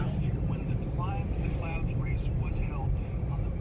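Steady low rumble of a car's engine and tyres, heard inside the cabin while driving.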